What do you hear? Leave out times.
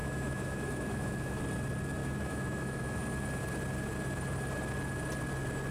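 Helicopter engine and rotor running, heard from inside the cabin.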